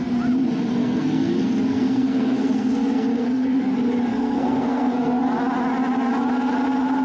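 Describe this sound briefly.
Several autocross race car engines running hard on a dirt track.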